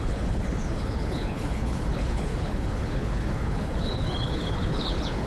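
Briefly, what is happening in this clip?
Steady low outdoor background rumble.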